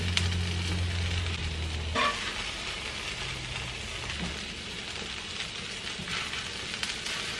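Cheese-filled tortillas sizzling and frying in oil on a cast-iron stovetop griddle, a steady crackling hiss. There is a short scrape about two seconds in.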